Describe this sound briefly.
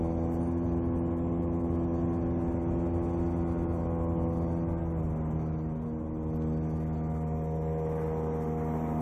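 Outboard jet motor on an inflatable boat running at speed, heard from on board as a loud, steady drone with a rush of water. Its pitch dips and glides back up a couple of times as the revs change.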